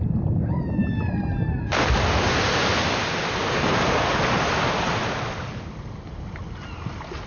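Sound-designed ocean: a low rumble of surf with a few faint held tones over it, then about two seconds in a sudden loud rush of water-like noise that slowly fades away.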